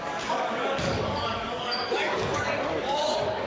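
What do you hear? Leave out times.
Basketball being dribbled on a hardwood gym floor during live play, with players and spectators calling out and talking, all ringing in the hall.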